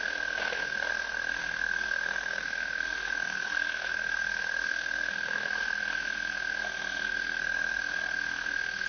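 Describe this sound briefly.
A chorus of frogs calling at the waterhole at night, merging into one steady high-pitched tone.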